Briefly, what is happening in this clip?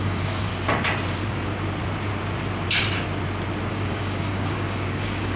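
A steady low hum.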